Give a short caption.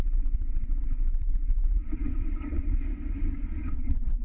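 Wind buffeting the microphone of a camera fixed on a sailing catamaran, with water rushing along the hulls: a steady, loud rumble. A higher hum rises and fades several times.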